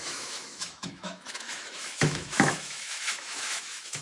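Strokes of a 150-grit sanding block on a wooden drawer front stop right at the start. After that, the room is quiet apart from a few faint, brief sounds, the clearest two a little after two seconds in.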